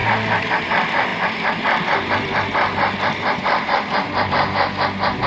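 Märklin model train running on the layout: a steady mechanical running noise with an even clicking about five times a second.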